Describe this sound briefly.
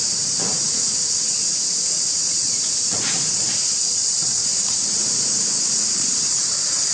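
Steady high-pitched chorus of insects buzzing without a break, with a few faint taps and rustles.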